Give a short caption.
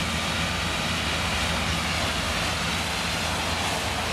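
New Holland CX combine harvester running under load while threshing maize with an eight-row Geringhoff corn header.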